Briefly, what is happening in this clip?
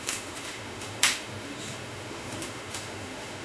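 Irregular small metallic clicks of a Passap knitting machine's needles being moved one by one by hand along the needle bed, over a faint low hum.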